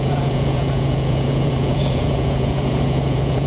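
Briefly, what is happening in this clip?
Robinson R44 Raven II helicopter in cruise flight, heard from inside the cabin: the Lycoming six-cylinder engine and rotors make a loud, steady drone with a strong low hum that does not change.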